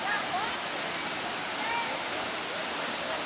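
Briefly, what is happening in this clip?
Steady rush of a waterfall and its stream, with indistinct voices of a group of people chattering and calling over it.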